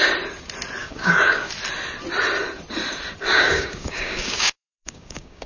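A person panting hard after a steep climb, with about one strong in-and-out breath a second. The breathing breaks off abruptly near the end.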